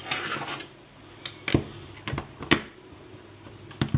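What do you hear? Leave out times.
Glass and metal clicking and knocking as the glass test-tube cylinder of a model Manson hot-air engine is handled and fitted into its steel frame.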